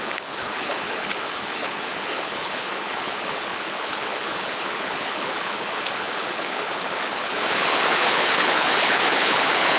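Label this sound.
insects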